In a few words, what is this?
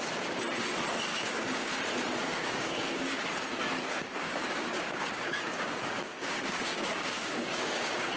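train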